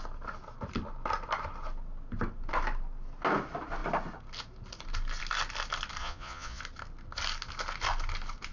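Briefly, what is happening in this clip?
The silver foil wrapper of a trading-card pack being torn open and crinkled, mixed with the knocks and rustles of the box and its insert being handled.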